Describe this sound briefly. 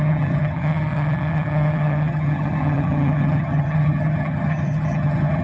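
BMW M3 race car's engine heard from inside the cabin at racing speed, its pitch repeatedly climbing under acceleration and falling back on gear changes and braking.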